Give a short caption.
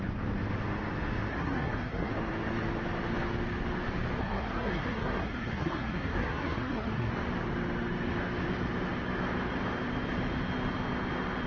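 Honda Hornet 900's inline-four engine running at a steady road speed under heavy wind rush.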